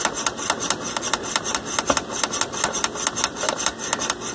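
A Nikko NR-515 receiver's front-panel control being worked back and forth, giving a steady run of sharp clicks, about four or five a second. The control is being exercised to spread freshly sprayed DeoxIT contact cleaner through it and clear oxide from its track.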